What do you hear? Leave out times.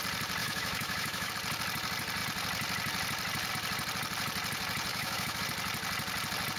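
1930s J.A.P 500cc single-cylinder dry-sump industrial engine running steadily, its exhaust beats coming fast and even.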